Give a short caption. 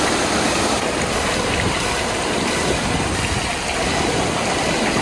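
Stream water rushing steadily over rocks and small waterfalls.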